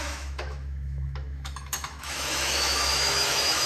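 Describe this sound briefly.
A motor-driven tool running with a loud hiss over a steady low hum.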